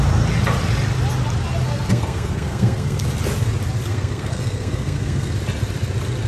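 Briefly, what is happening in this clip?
A motor scooter engine running close by, a steady low hum, over busy street traffic with indistinct voices talking.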